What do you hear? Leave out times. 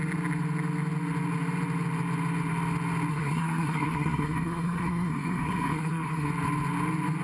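Gaui 500X quadcopter's four electric motors and propellers buzzing steadily in flight, heard close up from a camera on the frame.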